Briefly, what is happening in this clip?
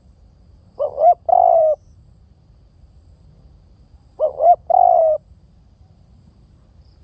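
Spotted dove cooing: short phrases of two or three low coos.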